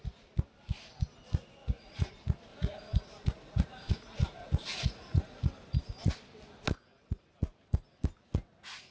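Barber's hand tapping and slapping rhythmically on a man's head during an Indian head massage: quick, even thumps about three a second, with a couple of louder slaps about six and a half seconds in.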